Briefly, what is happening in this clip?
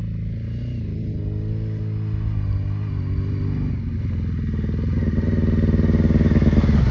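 Yamaha FZR600's inline-four engine revving up and down in pitch as the bike rides over snow, with two loud peaks.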